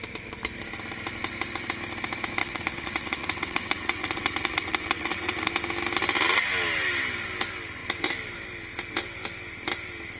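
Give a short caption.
A line of motocross bike engines idling and clattering together, with riders blipping the throttle now and then.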